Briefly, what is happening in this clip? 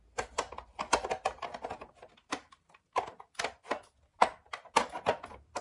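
Plastic toy ambulance handled in a cardboard box: irregular clicks, taps and knocks of hard plastic parts being moved and opened, coming in uneven clusters.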